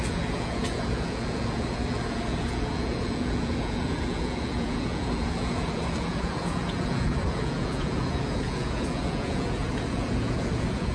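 Steady low rumble of distant street traffic, with a faint engine hum through the first half.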